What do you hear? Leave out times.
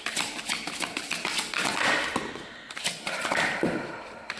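Tarot cards being shuffled by hand: a fast run of card flicks as cards slide off the pack.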